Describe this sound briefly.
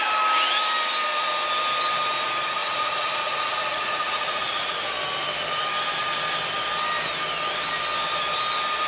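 Stihl battery chainsaws, an MSA 220 C and an MSA 300 C, cutting through log rounds side by side. Their electric motors make a steady high whine that starts abruptly, with the pitch rising briefly and dropping again several times as cuts break through and the next begin.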